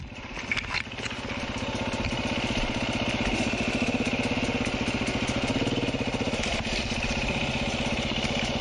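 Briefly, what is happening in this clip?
KTM enduro motorcycle engine running at low revs under throttle, the revs rising and falling repeatedly as the bike crawls over rocks and roots.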